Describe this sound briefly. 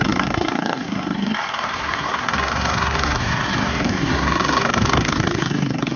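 Diesel engine of a modified Sears Suburban garden tractor clattering as it runs and winds out while being driven. The sound jumps abruptly a few times where separate clips are cut together.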